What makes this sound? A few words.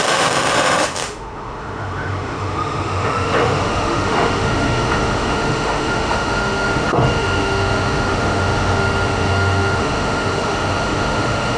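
welder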